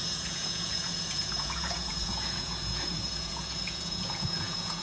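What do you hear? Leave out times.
Kitchen tap running steadily into a sink.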